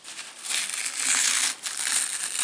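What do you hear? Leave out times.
Crinkling of a disposable diaper's plastic backing and the tearing of its cotton padding as hands pull the filling out, in irregular bursts of rustling.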